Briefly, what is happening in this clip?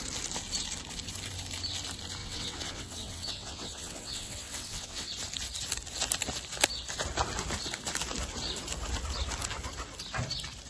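Goat kid chewing fresh Swiss chard leaves close up, a run of small crunching and rustling clicks.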